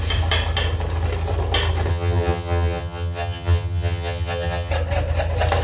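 A wire whisk beating egg yolks and sugar in a glass bowl: a fast, steady run of light clinks as the wires strike the glass, with a few sharper clinks in the first two seconds.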